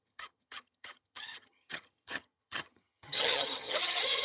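A run of short, sharp sounds, about three a second. Then, about three seconds in, a cordless drill/driver runs steadily for about two seconds, driving a screw into wooden coop trim, its pitch sagging slightly under load.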